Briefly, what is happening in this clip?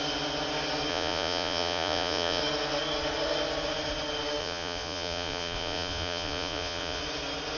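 3DR IRIS quadcopter hovering in loiter mode: its four electric motors and propellers make a steady buzzing hum of several tones that waver slightly as it holds position, over a low rumbling noise.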